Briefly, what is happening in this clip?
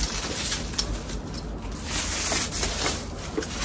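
Rustling and crinkling of protective wrapping as a handbag strap is unwrapped by hand.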